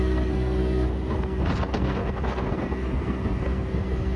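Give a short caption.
Fishing boat's engine running steadily under way, with water rushing along the hull and wind on the microphone.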